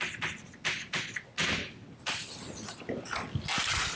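Chalk writing on a blackboard: a rapid, irregular series of taps and short scratchy strokes, with a few longer strokes among them.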